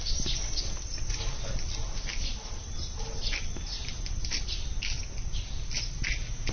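A steady high-pitched insect drone, with many short, irregular scuffs and clicks from walking and handling the camera.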